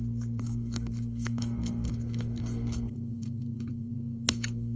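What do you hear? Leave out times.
Small irregular clicks, taps and scrapes of repair tools on the parts and screws of a Samsung Galaxy Note 10+ being taken apart, over a steady low hum.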